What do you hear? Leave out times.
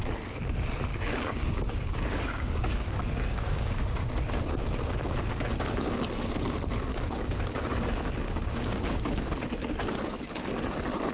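Scott Ransom 900 mountain bike riding down a dirt singletrack: steady rumble of wind on the microphone and tyres on the trail, with frequent knocks and rattles from the bike.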